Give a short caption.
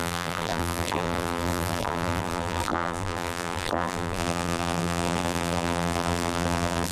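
Knife chopping fruit on a cutting board.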